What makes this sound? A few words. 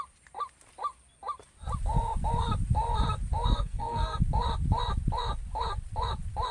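waterhen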